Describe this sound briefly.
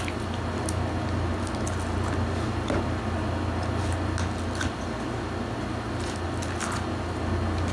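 Soft slime being squeezed and poked by hand, with a few sharp clicks.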